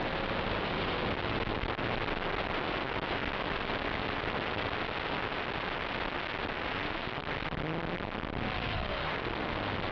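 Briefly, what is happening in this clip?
Steady rushing hiss, with the faint whine of a small FPV drone's brushless motors gliding up and down in pitch beneath it.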